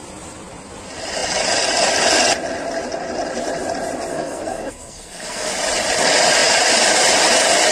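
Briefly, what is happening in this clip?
Electric motor spinning an abrasive polishing wheel, with a brass airbrush part pressed against it for buffing: a steady grinding hiss.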